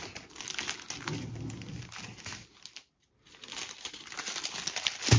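Small plastic packets of diamond painting drills crinkling as they are handled and shuffled. The sound drops out for about half a second past the middle, and there is a thump near the end.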